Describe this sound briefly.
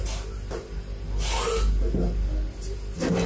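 Felt-tip marker drawn along a plastic French curve on pattern paper: faint scratchy strokes with soft paper and ruler rustles.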